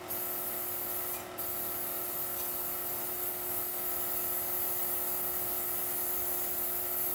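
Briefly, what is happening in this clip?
Aerosol baking-release spray hissing almost without a break as a bundt pan is coated, with two short pauses, over the steady hum of a stand mixer beating batter.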